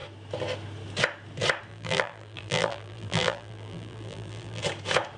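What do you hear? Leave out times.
Kitchen clatter at a stainless steel cooking pot: irregular sharp knocks of utensils and knife work, some in quick runs, over a steady low hum.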